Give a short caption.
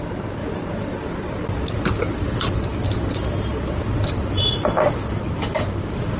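A whole nutmeg scraped against a handheld metal grater over a ceramic bowl.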